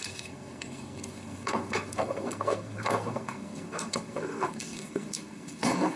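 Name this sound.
action figure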